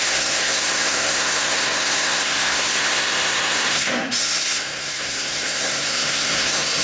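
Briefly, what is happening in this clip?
Steady hiss of a 1000 W Senfeng fiber laser cutting head's assist-gas jet as it cuts 5 mm stainless steel plate, with a low steady hum beneath.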